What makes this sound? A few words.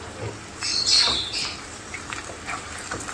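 spatula stirring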